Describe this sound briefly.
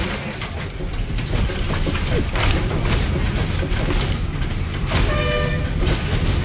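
Bus engine running with a heavy low rumble, heard from inside the cabin as the bus moves.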